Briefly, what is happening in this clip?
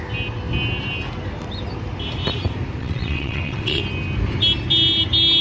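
Vehicle horns tooting over the low rumble of idling and moving engines.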